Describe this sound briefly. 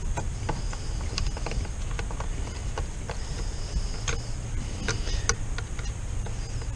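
Pliers clicking and ticking against a metal hose clamp on a radiator hose, in small irregular clicks, as the clamp is worked loose.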